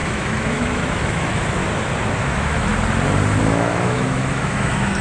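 Steady road traffic passing close by. Midway through, a vehicle engine rises in pitch as it speeds up.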